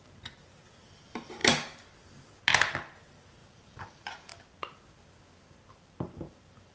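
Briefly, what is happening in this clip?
Scattered small clicks and clinks of a large-format lens, its metal retaining ring and its lens board being handled and fitted together.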